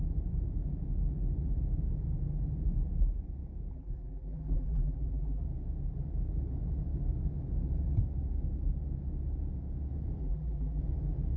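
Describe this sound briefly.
Low, steady rumble of a car's engine and tyres heard from inside the cabin while driving through town.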